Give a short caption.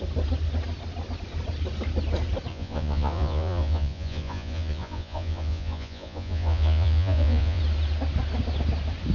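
Young roosters clucking with scattered short calls, a few of them sliding down in pitch, over a steady low rumble.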